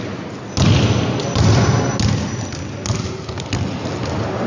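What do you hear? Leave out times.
A basketball dribbled repeatedly on an indoor court floor, many sharp irregular bounces with an echo from the large sports hall.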